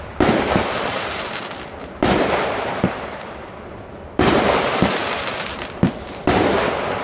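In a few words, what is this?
fireworks cake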